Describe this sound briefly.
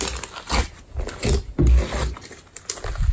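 Glittery silver slime being kneaded and squeezed by hand.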